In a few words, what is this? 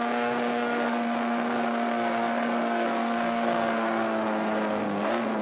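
motorcycle engine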